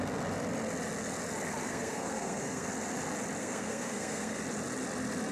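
Go-kart engines running steadily and loudly at a kart race track.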